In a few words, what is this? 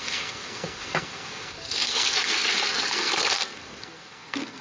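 water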